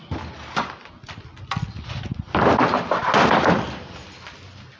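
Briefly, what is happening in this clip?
Wooden knocks and scraping as a long timber board is handled on a plank scaffold.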